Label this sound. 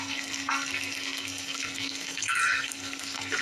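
frying okra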